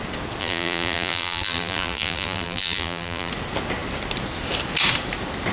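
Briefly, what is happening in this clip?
A reciprocating saw being handled, with short rustles and scattered light clicks.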